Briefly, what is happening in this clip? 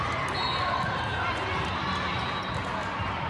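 Volleyball rally in a large, echoing hall: a steady wash of crowd chatter with a few sharp hits of the ball.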